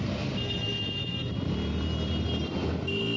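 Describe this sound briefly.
Motorcycle engine running at low road speed in traffic.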